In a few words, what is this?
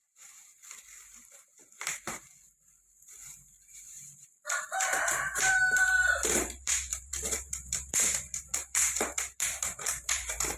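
rooster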